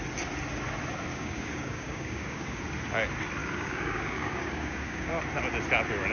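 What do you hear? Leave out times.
Street ambience: cars passing on the road, with indistinct voices from a crowd of people.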